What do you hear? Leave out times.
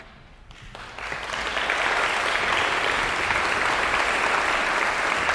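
Audience applause.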